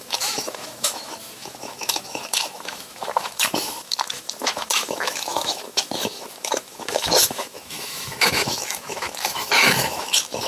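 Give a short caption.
Close-miked mukbang eating: a man biting, chewing and smacking on braised pork eaten by hand, with a string of wet clicks and lip smacks.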